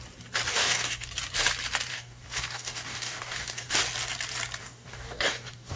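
Plastic packaging and bubble wrap crumpled and rustled by hand in irregular bursts, loudest about half a second in.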